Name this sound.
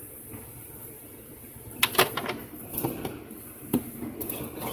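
plastic bottles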